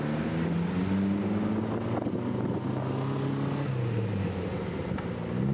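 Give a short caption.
Off-road trial buggy's engine running under load as it climbs over a log obstacle.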